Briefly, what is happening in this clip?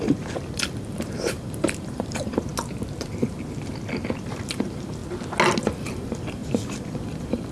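Close-miked eating sounds: chewing and biting, with wet slurps of spaghetti and palabok noodles. There are many small clicks throughout and one sharp click.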